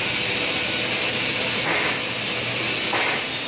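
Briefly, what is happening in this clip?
Continuous hiss of a DC TIG welding arc from a KorWeld DC TIG 350A welder laying a bead on 16 mm stainless steel plate as filler rod is fed in by hand.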